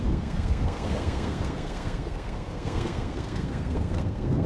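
Wind buffeting the microphone over fast river current rushing past, a steady noise loud enough to drown out everything else.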